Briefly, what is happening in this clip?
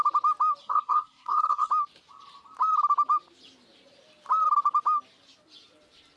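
Zebra dove (perkutut) singing: repeated bouts of fast, evenly spaced cooing notes.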